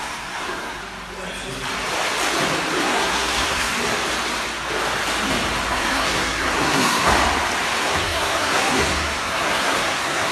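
Water splashing and churning in a swimming pool as swimmers swim through it, growing louder about two seconds in.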